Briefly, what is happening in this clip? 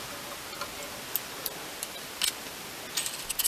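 Small metal parts of a mini lathe's compound slide (steel leadscrew, aluminium bearing block, thrust bearings, dial and handle) being handled and fitted together by hand.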